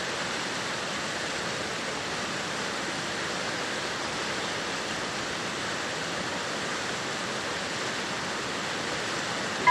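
Steady outdoor hiss of wind and ambience at a railway level crossing. Just before the end, the crossing's warning bell starts ringing with a bright, chime-like ding.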